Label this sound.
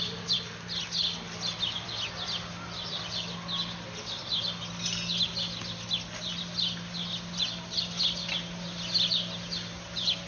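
animal chorus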